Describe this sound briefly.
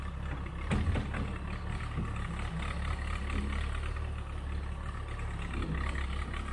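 Case 580C backhoe loader's engine running under load as the front bucket shoves a tree stump over.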